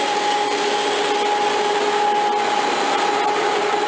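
Karlville K5 Compact shrink-sleeve seaming machine running: a steady whirring mechanical noise with a constant mid-pitched whine in it.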